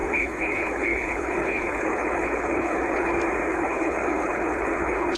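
Steady shortwave static hissing from an Icom transceiver's speaker, tuned to the 20-meter band in upper sideband, with no station answering. It cuts off sharply about four and a half seconds in.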